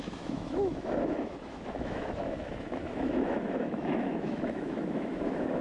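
Wind rushing over the microphone with the steady scrape of sliding down a snowy ski slope. A short rising-and-falling whoop of a voice about half a second in.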